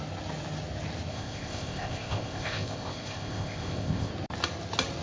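A steady low hum, with a few light scrapes near the end from a spatula stirring green pea filling as it dry-roasts in a nonstick pan.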